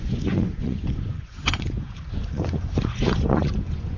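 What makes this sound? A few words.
wind noise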